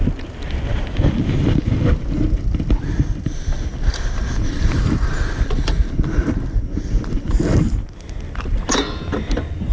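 Mountain bike being ridden, heard from a handlebar-mounted camera: a steady rumble of wind on the microphone and tyres on the road, with scattered clicks and rattles from the bike and mount, and a quick run of rattling about eight and a half seconds in.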